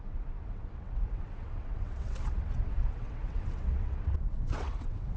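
Steady low rumble of wind on the microphone, with a faint click about halfway and a short burst of noise about four seconds in.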